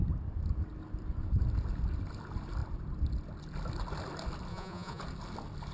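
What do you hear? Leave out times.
Wind buffeting the microphone in gusts.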